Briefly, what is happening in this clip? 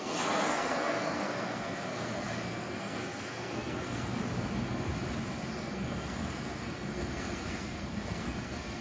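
An ICE high-speed train passing through the station at speed beneath the bridge.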